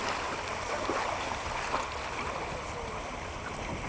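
Choppy sea water lapping and wind rumbling on the microphone.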